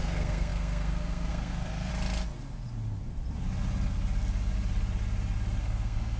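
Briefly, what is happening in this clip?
1953 International R-162's 240-cubic-inch straight-six gasoline engine pulling under load, heard from inside the cab, its pitch climbing as the truck accelerates.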